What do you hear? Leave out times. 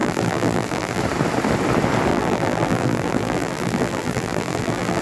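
Heavy downpour: rain falling steadily as a dense, even hiss.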